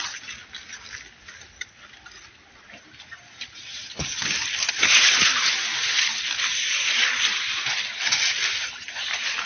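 Maize leaves rustling and brushing as someone moves through a tall cornfield. A sharp knock comes about three and a half seconds in, and the rustling is louder from then on.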